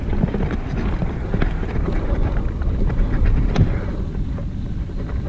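Wind buffeting the microphone of a camera riding on a mountain bike as it rolls downhill over grass and dirt, with frequent small rattles and knocks from the bike over bumps.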